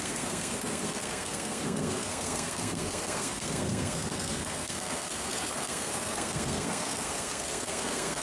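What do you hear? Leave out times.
Heavy thunderstorm rain pouring steadily.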